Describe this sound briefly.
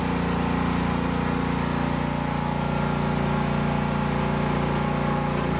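Tracked mini dumper's 6.5 horsepower single-cylinder petrol engine running under work, its pitch dropping and recovering several times as the hydraulic drive takes load, with occasional knocks and clatters.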